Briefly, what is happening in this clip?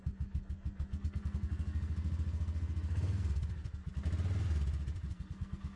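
Four-wheeler (ATV) engine idling with an even low pulse, revved briefly several times, with a few sharp knocks and clatters over it.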